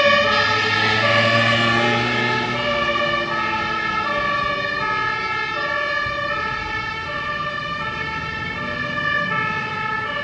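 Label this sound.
fire engine siren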